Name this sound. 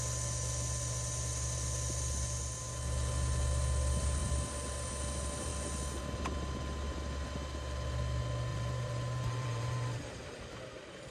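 metal lathe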